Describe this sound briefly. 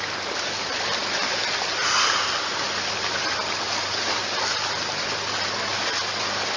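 Steady rush and splash of water.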